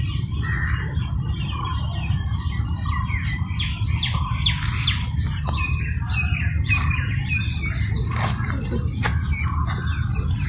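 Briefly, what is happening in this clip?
Many birds chirping and calling at once, a running chorus of short, overlapping high notes, over a steady low rumble.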